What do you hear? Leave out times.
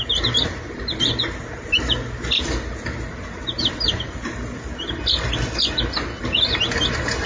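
Six-day-old chicks (Saipan jungle fowl, Old English game, Ameraucana and Phoenix crosses) peeping: rapid, high-pitched peeps coming in bouts, several birds at once.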